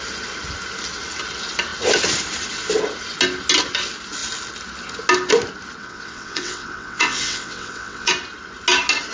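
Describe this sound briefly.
A meat and tomato stew sizzling in a hot pot, the hiss slowly dying down as the liquid settles.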